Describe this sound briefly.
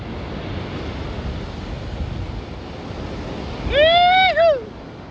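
Ocean surf breaking on a beach, a steady wash with wind buffeting the microphone.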